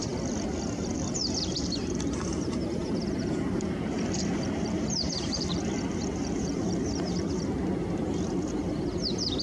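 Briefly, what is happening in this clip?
Steady low rumble of a Boeing 777's GE90 jet engines at taxi power.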